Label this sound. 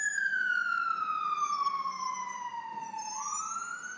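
siren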